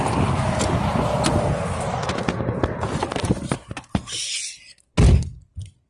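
Steady highway road and wind noise, then a few small clicks and knocks as someone climbs into a Chevrolet car, and the car door shuts with a heavy thump about five seconds in.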